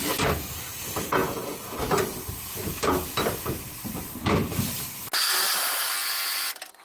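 Light metal clinks and knocks, about one a second, as the socket of a pneumatic impact wrench is set on a gas tank strap bolt. About five seconds in comes a short burst of compressed-air hiss with a high whine from the air impact wrench, lasting about a second and a half.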